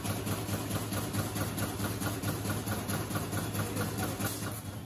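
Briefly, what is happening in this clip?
Automatic high-speed plastic T-shirt bag making machine running.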